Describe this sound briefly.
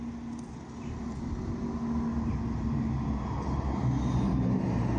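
Tram on a city street, its wheels rumbling on the rails and its motors humming, growing steadily louder as it draws near, with a few thin high whines over the rumble.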